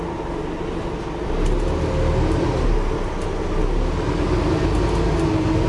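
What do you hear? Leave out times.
A Scania N230UD double-decker bus's five-cylinder diesel engine running, heard from the upper deck with road noise. The engine quietens for a stretch mid-way, with a few brief high squeaks.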